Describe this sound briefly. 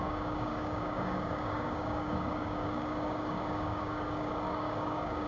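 A steady mechanical hum holding one constant low tone, with no change in level.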